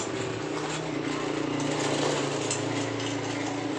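A steady low mechanical hum from a running machine, with one light metallic knock near the start as steel pipe parts of a mower frame are handled.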